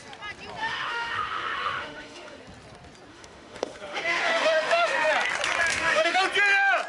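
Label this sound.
baseball bat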